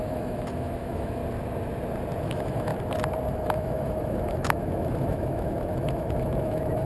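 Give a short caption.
Solowheel self-balancing electric unicycle riding along wet asphalt: its hub motor gives a steady whine that wavers slightly in pitch over a constant low tyre and road rumble.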